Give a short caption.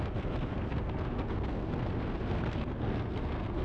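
Steady wind noise buffeting the microphone at riding speed on a Can-Am Ryker 900 three-wheeler, with a faint hum from its engine underneath.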